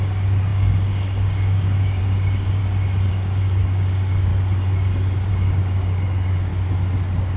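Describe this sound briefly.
A steady low hum with a faint hiss, unchanging, with no distinct events.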